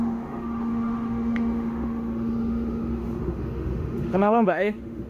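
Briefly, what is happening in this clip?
Motor vehicles on a highway: a steady engine hum with swells as traffic passes, and indistinct voices.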